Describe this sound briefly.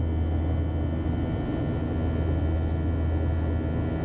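Steady in-flight cabin drone of a Boeing 737-800 with CFM56-7B engines, heard from a window seat beside the engine: a deep hum with several steady high tones over it.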